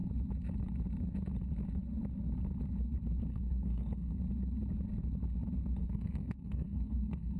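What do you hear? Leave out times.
Steady, loud low rumble of wind buffeting the microphone along with the rattle of a mountain bike rolling over a rocky dirt trail.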